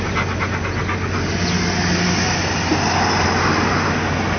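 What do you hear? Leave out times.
Steady engine and road noise inside a moving van, with small clicks and rattles, and a dog panting in the cab.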